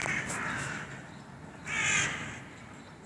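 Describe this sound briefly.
Crows cawing in flight.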